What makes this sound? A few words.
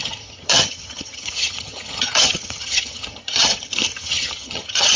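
hand tools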